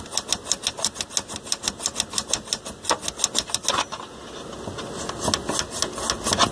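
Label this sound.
potentiometer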